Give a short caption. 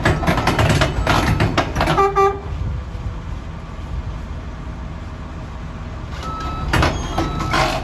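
Woltman 55DR crawler drilling rig crawling onto a low-loader trailer: its steel tracks clank and knock over the deck above the diesel engine's low rumble, while a reversing alarm beeps on and off.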